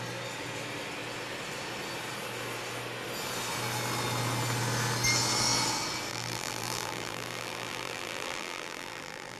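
Portable table saw running with its blade crosscutting a board on a crosscut sled. The cut is loudest about five and a half seconds in, and the sound fades over the last few seconds.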